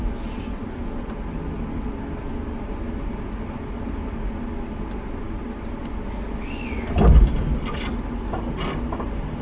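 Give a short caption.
Inside a JR Hokkaido 789 series 1000 subseries electric train car: a steady low hum.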